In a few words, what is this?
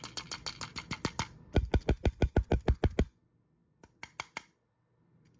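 cassette tape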